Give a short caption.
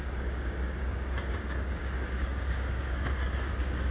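ST44 'Gagarin' diesel locomotive (two-stroke V12) approaching at the head of a heavy freight train, its engine a steady deep drone growing slowly louder.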